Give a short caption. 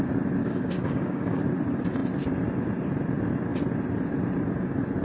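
Steady machine-like background hum, even in level, with many faint scattered ticks and clicks.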